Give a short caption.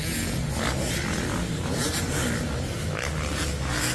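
Several motocross bikes' engines running and revving as they race over sand jumps, the revs rising and falling, over a heavy constant low rumble.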